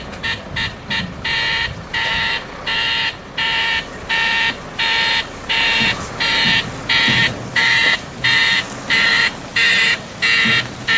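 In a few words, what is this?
reversing alarm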